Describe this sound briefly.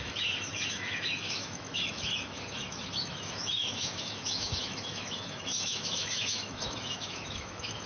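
A chorus of small songbirds chirping and twittering, many short high calls overlapping without pause.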